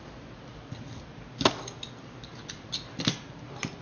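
Hands handling an embroidery canvas and thread at a table: about five short, sharp clicks and rustles, the loudest about one and a half seconds in and again about three seconds in.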